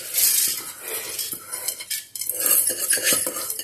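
Soaked rice being tipped and scraped from a metal bowl into a steel mixer-grinder jar, with irregular scraping and small clinks of metal against metal.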